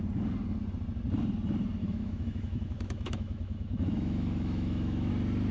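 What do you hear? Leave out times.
Kawasaki Brute Force 650i ATV's V-twin engine running while plowing snow.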